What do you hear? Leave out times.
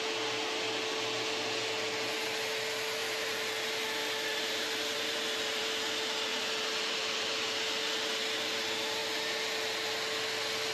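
A Henry vacuum cleaner running steadily, its suction holding a thin plywood sheet down on a scarf-cutting machine, together with the machine's sanding disc running as it cuts the scarf. A constant rushing whine with one strong, steady tone.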